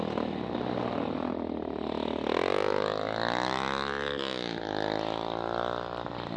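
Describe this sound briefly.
Dirt bike engine revving.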